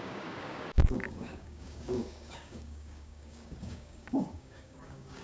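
A steady hiss that breaks off in a loud thump about half a second in, followed by a few short, scattered calls from a chocolate Labrador retriever puppy.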